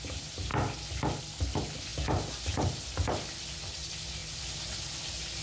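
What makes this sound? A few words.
knife chopping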